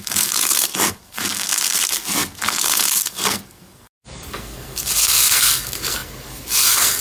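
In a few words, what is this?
slime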